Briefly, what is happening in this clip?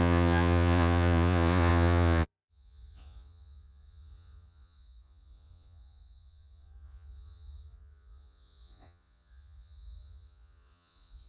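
Komatsu crawler bulldozer's diesel engine running loudly as it clears brush, its pitch wavering a little.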